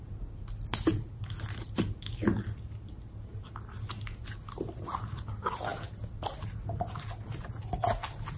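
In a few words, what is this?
slime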